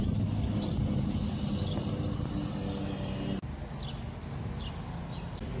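Big-turbo 3.8-litre V6 of a Hyundai Genesis idling steadily, with a brief dip in level a little past halfway.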